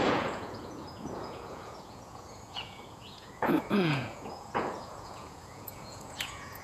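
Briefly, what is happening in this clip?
Distant gunshots from a shooting ground.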